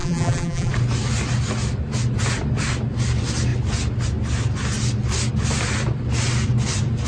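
Paper towel dabbing and rubbing over wet watercolour paper, blotting up the paint wash: a run of irregular soft brushing strokes starting about one and a half seconds in, over a steady low hum.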